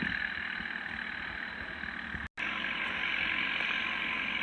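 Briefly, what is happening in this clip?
Farm tractor engine running steadily in the field, growing louder as the tractor drives closer.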